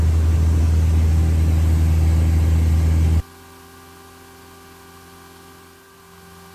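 Inside the cabin of a Mooney M20E, its four-cylinder Lycoming IO-360 engine and propeller make a steady low drone in cruise flight. About three and a half seconds in, the drone cuts out abruptly, leaving only a faint steady hum.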